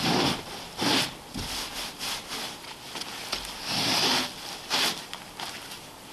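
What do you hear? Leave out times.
Snow brush sweeping snow off the glass of solar panels in broad scraping strokes.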